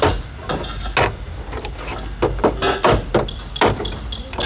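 Irregular sharp metallic knocks and clanks, several a second, of hand tools working on the underside of a car.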